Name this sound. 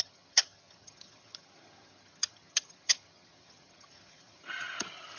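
clicks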